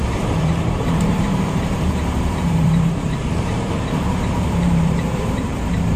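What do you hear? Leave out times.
Tractor-trailer's diesel engine and road noise heard from inside the cab while driving at highway speed: a steady low rumble with hiss.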